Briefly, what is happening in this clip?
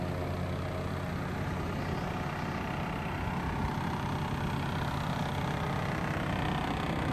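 A 2015 Isuzu NRR's four-cylinder turbodiesel engine running steadily at idle.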